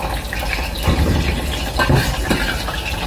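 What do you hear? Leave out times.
Hot oil sizzling in a stainless steel saucepan as fried pork ribs are lifted out.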